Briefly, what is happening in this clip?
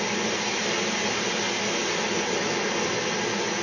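Handheld butane gas torch flame burning with a steady, unbroken rushing hiss.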